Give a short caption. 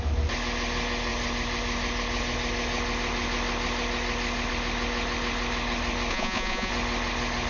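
Low diesel rumble of a Class 67 locomotive approaching.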